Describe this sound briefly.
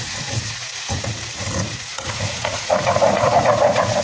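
Chow mein noodles and vegetables frying in butter in a metal pan with a steady sizzle, while a utensil scrapes and clacks against the pan as they are stirred.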